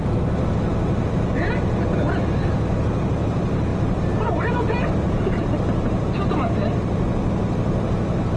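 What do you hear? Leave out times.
Heavy tractor unit's diesel engine running steadily under way, a low drone heard inside the cab, with faint voices over it.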